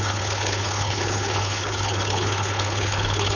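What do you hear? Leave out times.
Steady whirring hum of a Super 8 film projector running.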